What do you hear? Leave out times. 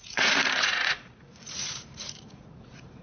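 A handful of small charms (metal pendants, dice, a coin and other trinkets) rattling as they are shaken together.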